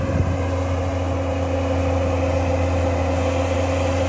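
Bobcat compact track loader's diesel engine running steadily under load as the machine pushes its bucket against a large rock, with a steady whine at one pitch above the engine drone. A small knock sounds about half a second in.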